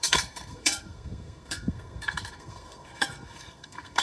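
Metal clinking and light scraping as a straw-holding canister on its long wire handle is drawn up out of the neck of a liquid nitrogen storage tank, the metal knocking against the neck. It comes as a series of sharp, short clinks, roughly one or two a second.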